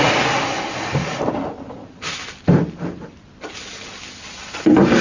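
Plastic packaging rustling as the kit's parts are handled. Then a sharp knock just under two and a half seconds in, and a louder one near the end, as plastic pieces are set down on a tabletop.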